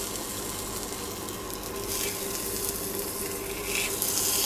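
Lamb breast sizzling in hot oil in a frying pan as it sears, its fat coming out into the pan. The sizzle gets brighter and a little louder about one and a half seconds in.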